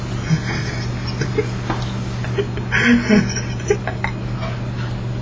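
Steady low hum on a webcam microphone, with a few soft clicks and a short burst of a person's voice about three seconds in.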